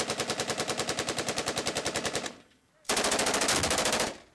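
Automatic machine-gun fire in long bursts: one of about two and a half seconds at roughly thirteen shots a second, a short pause, then a second burst of about a second, and another just starting at the end.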